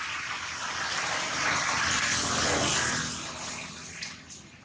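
A rushing, hiss-like noise that swells about one and a half seconds in and fades out, with a few faint clicks near the end.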